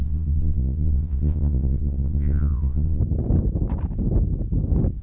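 Wind buffeting the microphone outdoors, a steady low rumble. A short falling whistle sounds about two seconds in.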